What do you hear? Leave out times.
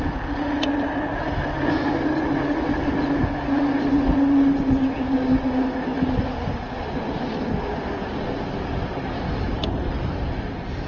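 Wind rumbling on the microphone of a moving e-bike.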